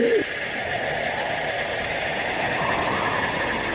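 Forest nature-sound ambience: an owl gives one low hoot right at the start. After it comes a soft, steady rushing wash, with a thin high tone held throughout.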